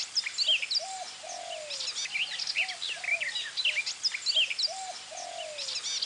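Many forest birds singing at once: dense overlapping high chirps and whistles, with a lower arched call repeated in pairs every second or two.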